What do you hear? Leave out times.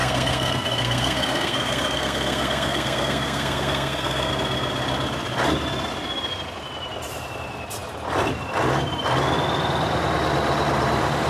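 Scania R142 truck's V8 diesel engine running.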